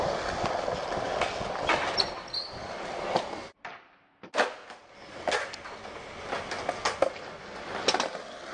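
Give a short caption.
Skateboard wheels rolling over a smooth polished stone floor, with several sharp clacks of boards popping and landing.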